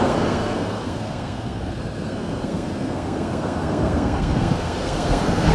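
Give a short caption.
Surf breaking on a sandy shore, with wind buffeting the microphone in heavy gusts.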